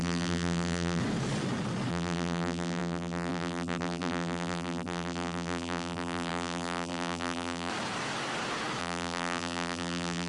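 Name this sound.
jet engine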